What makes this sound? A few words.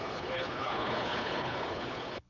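room noise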